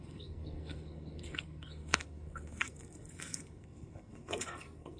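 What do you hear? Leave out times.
Logs knocking and rope rustling as firewood is stacked and tied down on an ATV trailer, over a steady low engine idle.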